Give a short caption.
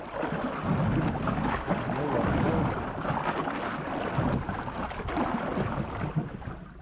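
Wind buffeting the microphone on an open boat at sea.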